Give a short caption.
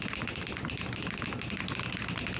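Fast continuous typing on a Cub65 mechanical keyboard with stock London Fog switches, a POM plate with plate foam and SK Lylia doubleshot keycaps: a dense run of key clacks broken by a few short pauses.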